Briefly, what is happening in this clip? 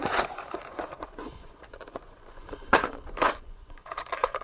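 Hands rummaging through a plastic tackle box of soft-plastic fishing lures: crinkling and rustling.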